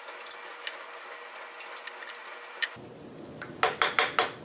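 Light metallic clicks and taps as the hold-down clamps on a milling machine's rotary table are worked loose. Near the end come about four sharp metal clinks in quick succession as the clamp hardware and the aluminum workpiece are handled and lifted off the table.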